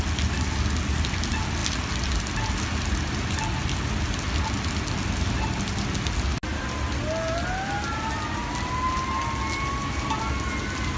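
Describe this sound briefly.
Heavy rain pouring onto pavement and streets, a steady hiss.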